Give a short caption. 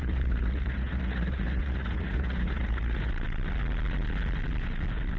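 Abarth 500 with its 1.4-litre turbocharged four-cylinder driven hard on a loose gravel stage, heard from outside the car beside the front wheel: engine, tyres on gravel and heavy wind buffeting on the microphone blend into one loud, steady noise.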